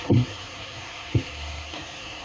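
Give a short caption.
Four knocks and clunks of a plastic blender jar and bowl being handled.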